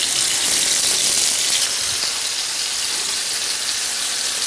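Floured pieces of salt cod (baccalà) shallow-frying in olive oil in a skillet: a steady sizzle.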